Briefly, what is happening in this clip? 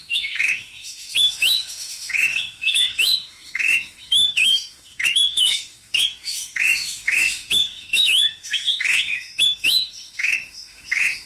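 Kutilang emas (ruby-throated bulbuls) calling noisily: a rapid, unbroken string of short, loud chirping calls that overlap one another. This is a lure recording (suara pikat), played to draw wild kutilang emas to a trap.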